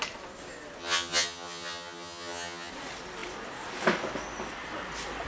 recorded with binaural microphones